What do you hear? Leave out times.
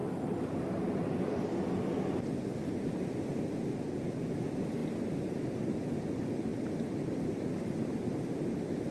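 Fast-flowing river rushing over rocks: a steady, even wash of water noise.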